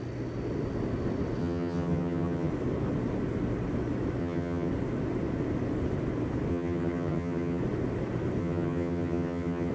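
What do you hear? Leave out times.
Steady white noise, low and rushing.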